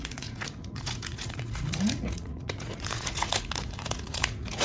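Foil wrapper of a trading card pack crinkling as its crimped seal is pulled open by hand: a run of crisp crackles that crowd together in the last two seconds.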